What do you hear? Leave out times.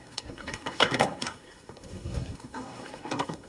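Irregular metallic clanks, knocks and scrapes as a steel-and-rubber engine mount is worked and twisted into place under a car, its bracket striking the surrounding underbody parts.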